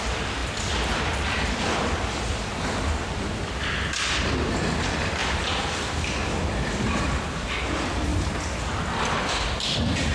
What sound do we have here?
Soundscapes > Indoors
Dipòsit de les Aigües- Universitat Pompeu Fabra Barcelona
This sound features the mix of quiet noises in the Dipòsit de les Aigües library in Barcelona.